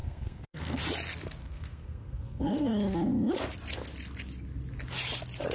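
A dog whining: one wavering, pitched cry lasting about a second, a little under two and a half seconds in. It is straining toward ducks on the shore that it cannot reach.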